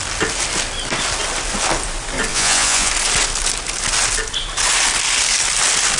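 Soft rustling and crinkling of tissue paper around folded clothes being handled in a drawer, growing louder about halfway through.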